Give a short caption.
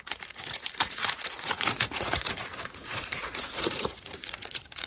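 Rustling and crinkling of craft supplies being handled on a desk.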